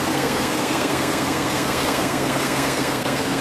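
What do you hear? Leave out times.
A boat's engine running steadily under way, with a constant rush of water along the hull.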